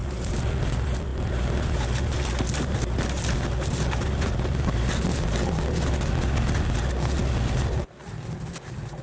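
Forestry mulcher head on a Kubota KX040-4 mini excavator grinding through briars and brush. The drum's teeth chip and splinter wood with a constant crackle over the excavator's steady diesel drone. About 7.5 seconds in, the sound drops suddenly and carries on much quieter.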